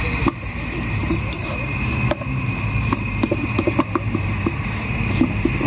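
Spatula scraping, pressing and tapping cooked rice against a wok as the rice is broken up and stirred into fried rice. The short scrapes and taps come thicker in the second half, over a steady hum.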